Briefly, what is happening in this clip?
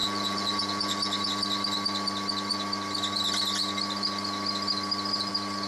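8.4 mm twist drill cutting into an aluminium V-twin cylinder head, heard as a high squealing whine that pulses rapidly and creeps slowly up in pitch, over the steady hum of the machine's motor.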